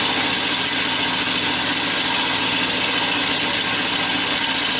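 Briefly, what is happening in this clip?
Benchtop milling machine's spindle running, with an end mill cutting a cast iron block under water coolant: a steady machine whine together with the cutting noise.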